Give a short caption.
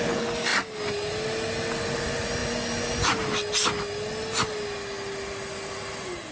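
Numatic George wet-and-dry vacuum's 1200 W motor running with a steady whine, which the owner says sounds fine even though he believes the motor is full of dust and its suction is weak.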